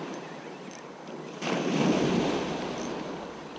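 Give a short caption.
Small waves breaking and washing up a shingle beach.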